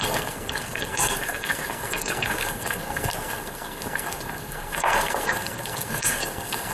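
A spoon stirring a thick stew in a stainless steel pan, with a few short scrapes and clicks against the pan, the loudest about four and a half seconds in, over a faint sizzle of the thickening sauce simmering.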